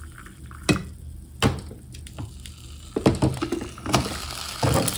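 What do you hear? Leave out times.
A glass coffee carafe handled and set back onto a Ninja drip coffee maker's warming plate.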